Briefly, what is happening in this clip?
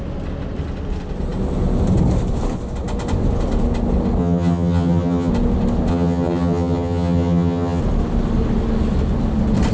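Mercedes-Benz OH 1526 bus driving along the highway: engine drone and road rumble heard from inside the bus, the engine note rising and falling as its speed changes.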